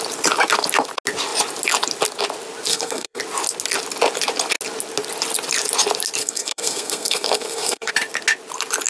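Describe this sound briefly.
Close-miked crunching and chewing of chalk pieces coated in clay paste, a dense run of crisp crunches and crackles as the chalk is bitten and broken up in the mouth.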